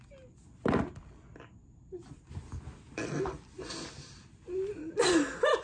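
A single sharp, loud cough-like vocal burst about a second in, then a woman laughing near the end.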